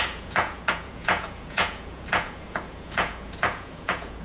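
Kitchen knife chopping garlic cloves on a wooden cutting board: a steady series of sharp knocks, about two a second.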